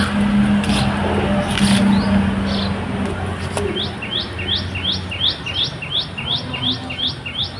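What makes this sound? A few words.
bird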